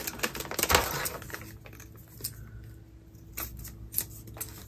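Scissors snipping through plastic packaging film, with the film crinkling: a quick run of faint clicks in the first second or so, then a few scattered soft clicks as the pouch is handled.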